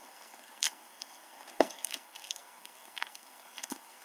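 Dried-out purple slime squeezed and kneaded in the hand, giving faint scattered crackles and clicks from its dry, crumbly parts. The sharpest click comes a little under two seconds in.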